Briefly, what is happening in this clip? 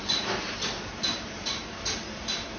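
Laser cutting a steel motorcycle sprocket.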